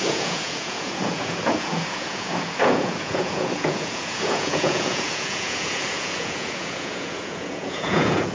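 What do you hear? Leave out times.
Steam locomotive sounds.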